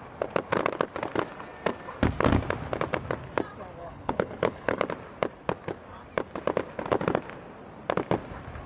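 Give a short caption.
Fireworks going off: a fast, irregular run of sharp pops and crackles.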